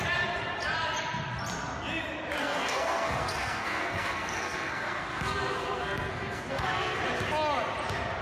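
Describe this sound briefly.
Basketball being dribbled on a hardwood gym floor during a game, with sneakers squeaking and players and spectators shouting, all echoing in a large gymnasium.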